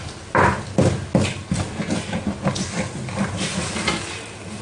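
Wooden spoon stirring a thin mixture in a stainless steel pot, knocking and scraping against the pot's sides and bottom. There is one sharp knock about half a second in, then a run of softer, irregular knocks.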